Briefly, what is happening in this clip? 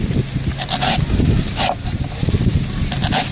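A cleaver slicing through galangal root onto a wooden chopping board.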